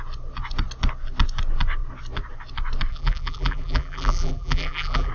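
Stylus tip tapping and scraping on a touchscreen as a word is handwritten: faint, quick, irregular clicks.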